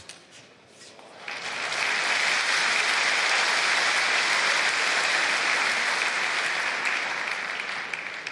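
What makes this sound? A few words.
applause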